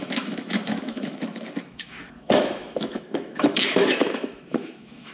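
Hands handling parts and a cable on a minibike's engine: a string of small clicks, knocks and rustles, with a sharper knock about two and a half seconds in.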